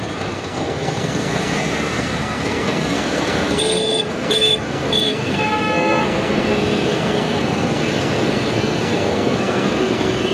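Road traffic moving off from a signal, a dense steady roar of engines and tyres. Three short horn toots come about three and a half to five and a half seconds in, followed by another horn.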